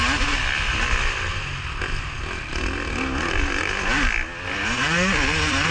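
Motocross bike engine racing, its pitch rising and falling with the throttle, dipping briefly about four and a half seconds in and then revving back up, over a heavy rumble of wind on the mounted action camera's microphone.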